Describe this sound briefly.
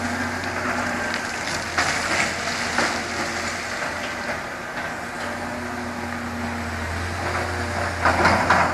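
Heavy construction machinery, excavators with diesel engines, running steadily with a low rumble and a wavering engine note.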